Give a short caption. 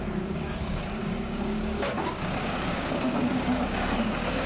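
Diesel tractor engines running hard under load.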